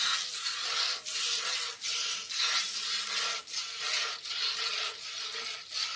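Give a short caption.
Cow being milked by hand into a plastic bucket: rhythmic hissing squirts of milk striking the bucket.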